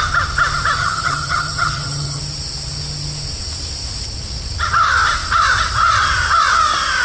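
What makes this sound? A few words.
animal call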